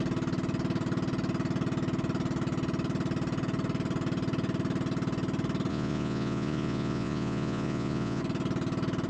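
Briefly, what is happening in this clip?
Pumpboat engine running steadily under way, a loud, constant drone that holds one speed throughout.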